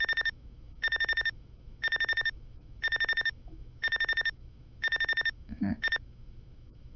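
Smartphone alarm beeping: six bursts of rapid high beeps, one a second, for a waking sleeper. About five and a half seconds in, a short groan comes and the alarm stops after a brief last burst; a faint murmur follows near the end.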